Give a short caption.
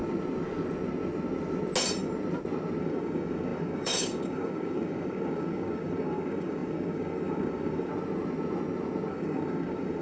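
Hammer blows on a spring butcher (spring fuller) driving into red-hot coil-spring steel on the anvil: six sharp metallic strikes with a short ring, coming in three pairs well apart. A steady low rushing noise runs underneath throughout.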